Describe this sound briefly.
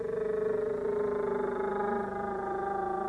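Vermeulen flute, a straight-blown slide flute, playing two long, rough-edged tones. The first swells and slowly sinks in pitch.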